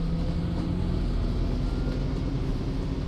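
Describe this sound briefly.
Scania N230UD Omnicity double-decker bus's diesel engine and driveline heard from inside the upper deck while the bus is under way, the engine note rising and falling with changes in speed.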